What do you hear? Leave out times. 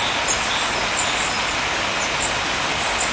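Steady outdoor background hiss at the water's edge, with faint, short, high bird chirps scattered through it.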